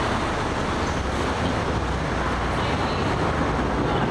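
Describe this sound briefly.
Steady road traffic noise.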